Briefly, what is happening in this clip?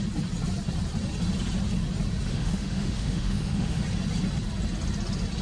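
Coal gondola cars of a long freight train rolling past, their steel wheels on the rails making a steady, loud low rumble.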